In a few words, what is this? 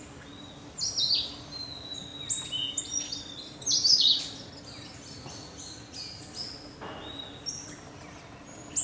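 bird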